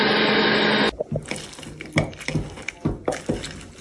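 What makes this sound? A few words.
robot vacuum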